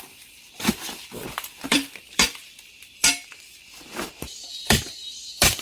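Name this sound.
knocking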